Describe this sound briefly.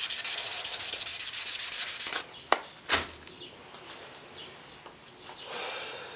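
Belt grinder sanding cocobolo knife-handle scales, the motor's hum under the hiss of wood against the belt.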